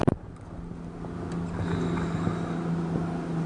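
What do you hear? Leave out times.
Steady low mechanical hum from a bass boat's motor.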